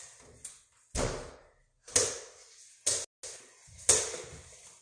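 Mini basketball bouncing: about five sharp thuds, roughly a second apart, each dying away quickly.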